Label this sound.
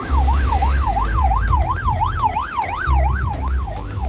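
siren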